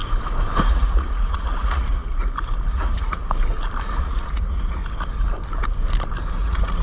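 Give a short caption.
Whitewater rushing and splashing around the nose of a surfboard being paddled out through broken waves, heard close up with wind and water buffeting the board-mounted camera's microphone.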